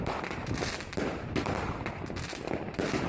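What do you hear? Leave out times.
Weco Scorpion firework battery firing: a rapid, continuous run of shots launching and bursting, one after another.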